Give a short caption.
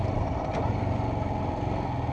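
ATV engine running steadily while the quad rides along a dirt trail.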